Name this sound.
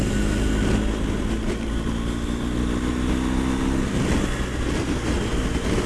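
motorcycle engine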